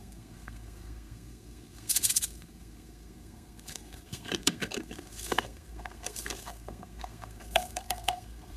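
Small plastic glitter bottle being handled, opened and shaken: short clusters of clicking and rattling, one about two seconds in and several more in the second half, as glitter is shaken out onto slime.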